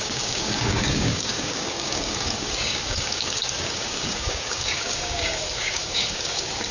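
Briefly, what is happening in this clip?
Gram-flour cauliflower pakora batter sizzling and crackling in hot oil in an aluminium pot as handfuls are dropped in.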